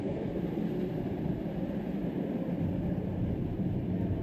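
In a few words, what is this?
waterfall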